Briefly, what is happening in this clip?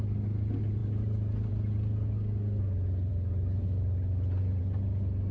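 Motor vehicle engine running at a steady speed while driving, a loud even hum.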